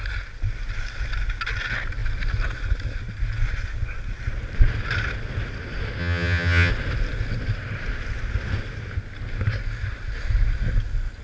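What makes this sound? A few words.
wind and snow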